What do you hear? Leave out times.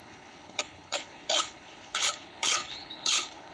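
Bricklaying: a steel trowel scraping and slapping mortar on a board and on red bricks, and bricks being set and tapped down. It makes a series of sharp, irregular clicks and knocks, some in quick pairs.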